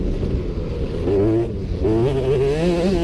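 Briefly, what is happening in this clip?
Motocross bike engine heard from on board, revving up through the gears and dropping back at each shift, over and over as it accelerates and slows along a dirt track.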